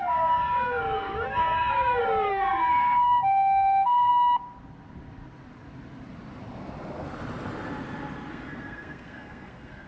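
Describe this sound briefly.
Japanese ambulance siren sounding.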